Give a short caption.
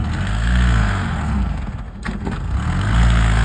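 Compact tractor's diesel engine running hard under load as it strains to pull a loaded trailer out of soft ground.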